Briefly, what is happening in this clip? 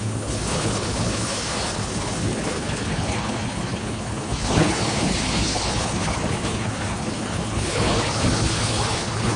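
Machinery of a yogurt filling and packing line running: a steady wash of mechanical noise over a constant low hum.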